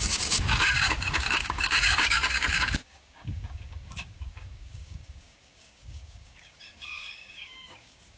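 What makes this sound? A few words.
rubbing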